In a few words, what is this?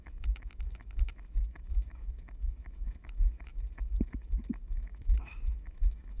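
footsteps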